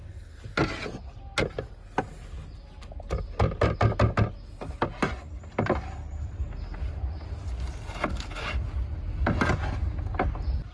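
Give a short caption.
Steel cleaver chopping lemongrass and a root on a wooden board.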